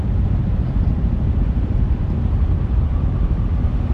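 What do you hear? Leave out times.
Motorbike engines idling in city traffic at a stop light.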